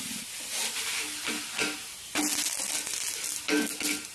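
Wooden spatula scraping under a dosa and flipping it on a tawa: a few short scrapes, with a louder, longer scrape about two seconds in.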